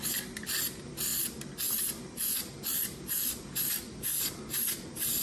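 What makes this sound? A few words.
spray can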